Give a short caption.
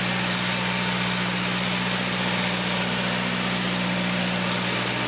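Wisconsin four-cylinder gas engine of a Clipper concrete saw running steadily.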